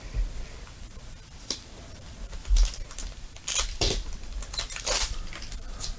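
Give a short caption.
Foil trading-card pack being torn open and crinkled by hand.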